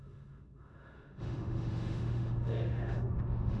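A boat's motor running: it turns over quietly at first, then gets abruptly louder about one and a half seconds in and holds a steady, low drone.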